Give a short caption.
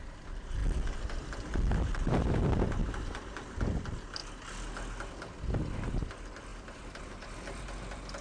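Farm tractor running as it pulls a manure spreader spreading organic fertilizer.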